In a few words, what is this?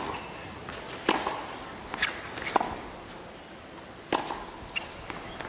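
tennis ball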